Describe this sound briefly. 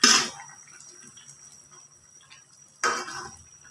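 Metal ladle clanking against a metal wok and bowl while stirring curry.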